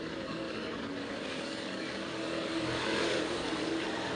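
Engines of a pack of racing sport trucks running at speed in a steady drone, growing louder about three seconds in.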